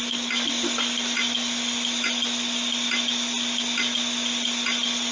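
Failing 1TB Toshiba hard drive running with its top cover off: the platter spins with a steady hum and hiss while the read/write head ticks several times a second. This is the click of death: the head fails to read, moves off the platter and parks, over and over.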